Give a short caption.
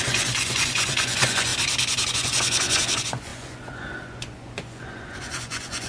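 Felt tip of a Lémouchet alcohol marker rubbed back and forth across paper in quick, scratchy strokes, filling in a large area of colour.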